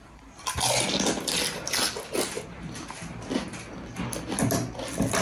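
A person biting into a crisp pani puri shell filled with spiced water: one loud crunch about half a second in, then chewing with a string of smaller crunches and crackles.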